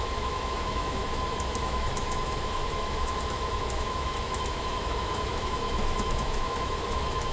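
Computer keyboard typing, faint: light, irregular key clicks over a steady faint tone and low hum.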